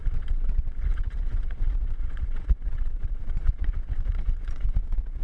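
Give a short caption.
Wind buffeting the microphone with a low rumble, over the rattle and knocks of a mountain bike riding fast down a rough dirt trail.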